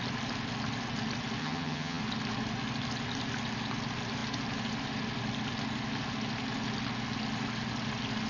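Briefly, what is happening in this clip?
Flour-coated bluegill fillets deep frying in canola oil in a frying pan: a steady, crackling sizzle, with a low hum underneath.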